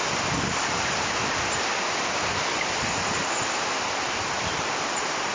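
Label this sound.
animal call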